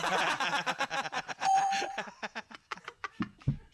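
Several men laughing hard together in quick, pulsing bursts that thin out and fade after about three seconds. A short steady beep-like tone sounds for about half a second a little past the middle.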